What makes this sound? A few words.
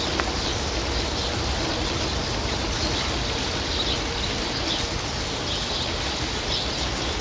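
bird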